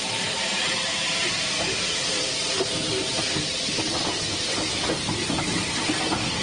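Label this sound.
steam locomotive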